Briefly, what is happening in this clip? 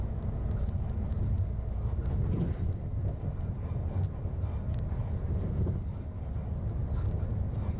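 Limousine bus running on the road, heard from inside: a steady low engine and road rumble with scattered small rattles.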